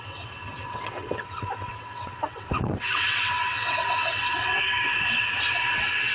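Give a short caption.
Chickens clucking softly against a steady background hum.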